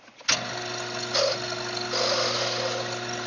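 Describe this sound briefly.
A few sharp clicks and taps of metal parts being set into a micro lathe's quick change tool post.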